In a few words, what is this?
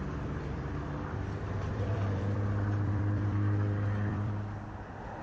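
car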